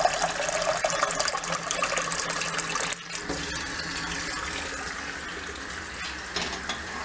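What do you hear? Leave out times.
Kitchen faucet running a steady stream into a stainless steel sink and into a metal saucepan, filling it with water.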